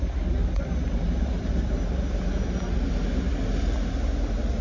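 Steady low drone of a ferry's engines heard from on deck, mixed with rushing wind and water noise.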